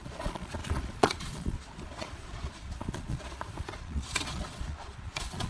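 Roof snow plow shovel scraping and knocking across the snow-covered roof shingles in irregular strokes, with a sharp clack about half a second in and another near the middle, over a low rumble.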